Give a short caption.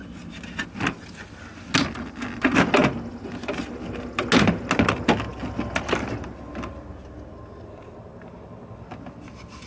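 Plastic windshield cowl cover of a 2010 Honda CR-V being pulled up off its retaining clips: a series of sharp plastic clicks and knocks as the clips let go and the panel knocks against the body.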